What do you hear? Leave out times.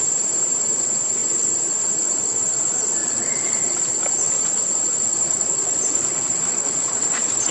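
Insects droning in a steady, high-pitched chorus.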